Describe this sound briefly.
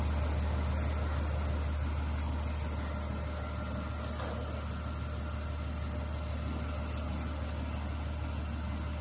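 Automatic gantry bus-washing machine running, its rotating brush working along the side of a coach, giving a steady low mechanical hum.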